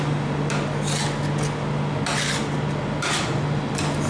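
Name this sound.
spatula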